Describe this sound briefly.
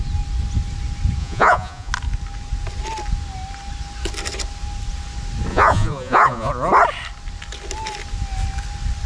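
A small terrier barking, about ten short sharp barks singly and in pairs.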